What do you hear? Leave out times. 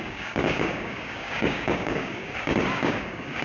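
Aerial fireworks bursting in quick succession.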